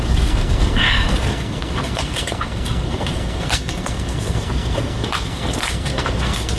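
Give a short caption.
King crab shell being cracked and pulled apart by hand: irregular sharp cracks and clicks, a dozen or more spread through, over a steady low rumble.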